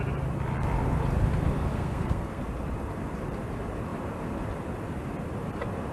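Outdoor ambience: a low rumble that eases off about two seconds in, leaving a steady hiss.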